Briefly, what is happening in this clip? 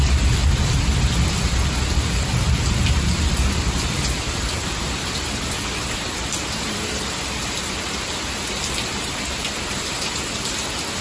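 Heavy rain pouring steadily, with scattered drops ticking on a porch railing.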